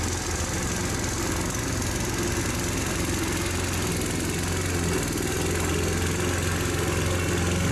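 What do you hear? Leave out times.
Small gasoline engine of a walk-behind lawn machine, either a power rake or a mower, running steadily under load as it is pushed across a lawn.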